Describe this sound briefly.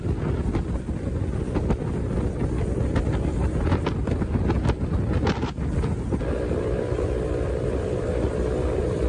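Honda PCX 150 scooter's single-cylinder engine running steadily at road speed under way.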